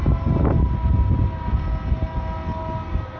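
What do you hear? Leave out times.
Wind buffeting the microphone with a heavy, uneven rumble.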